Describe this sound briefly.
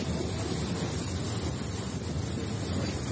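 Steady rushing noise from an open train window: wind buffeting the microphone, mixed with the roar of Dudhsagar Falls in full flow and the train's running noise.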